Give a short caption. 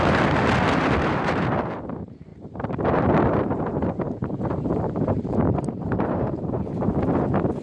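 Wind buffeting the microphone in loud, uneven gusts.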